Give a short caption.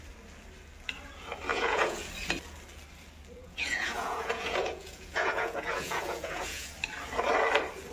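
Metal ladle stirring and scraping a thick tomato paste and grated carrot masala around a metal pot, with the sizzle of the masala frying in oil.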